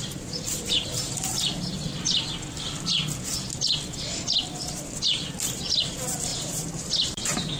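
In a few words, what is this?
birds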